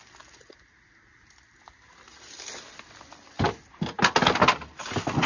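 A burst of crackling, rustling noise begins about three and a half seconds in and lasts roughly two seconds, after a quiet start.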